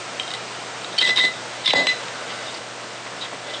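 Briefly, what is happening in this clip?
A round metal candy tin being gripped and twisted open by hand: a few sharp clicks and scrapes of the tin halves.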